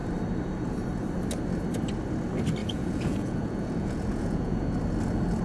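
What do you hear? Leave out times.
Steady rumble of slow-moving highway traffic, semi-trucks and cars close by, with a few faint clicks here and there.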